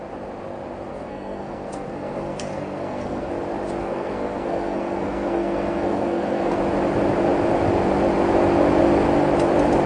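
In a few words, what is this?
electric motor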